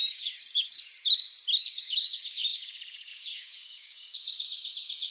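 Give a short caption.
Songbirds chirping in a busy, continuous chorus of quick high notes.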